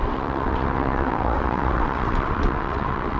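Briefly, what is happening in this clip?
Steady wind rumble and rolling noise from a moving e-bike, buffeting the GoPro camera's microphone.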